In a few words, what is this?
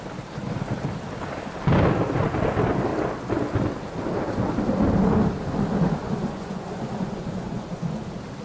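thunderstorm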